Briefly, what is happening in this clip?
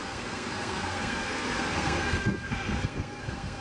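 Jet engine whine and rush from a running aircraft, with thin high tones that drift slightly in pitch, growing gradually louder. Irregular low rumbles and a few knocks sound underneath.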